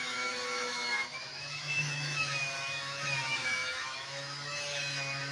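Electric angle grinder running against the car body's sheet steel. Its motor whine dips and rises in pitch as the disc is pressed into the metal and eased off.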